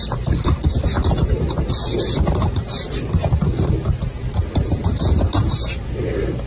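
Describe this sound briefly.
Typing on a keyboard.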